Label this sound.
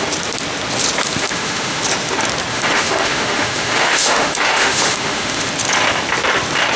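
charcoal fire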